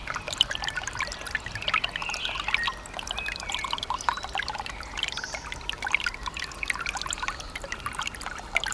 Poznan, Rusalka lake - Bogdanka brook
gentle rustle of Bogdanka brook flowing over stones, pebbles, sticks and leaves.